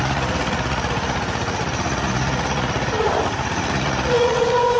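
Mahindra 255 DI two-cylinder diesel tractor engine running hard under heavy load as it hauls a loaded trolley through deep mud, with a fast, even chugging. A steady high tone joins about four seconds in.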